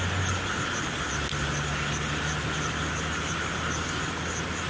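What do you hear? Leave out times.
Night insects chirping steadily in a continuous chorus. A few sharp clicks sound over it.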